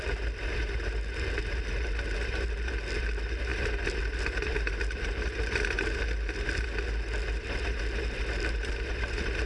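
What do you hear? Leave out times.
360 sprint car's V8 engine running steadily, heard from inside the cockpit.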